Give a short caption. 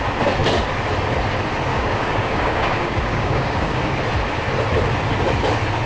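Passenger train running along the track: a steady rumble of wheels on rail.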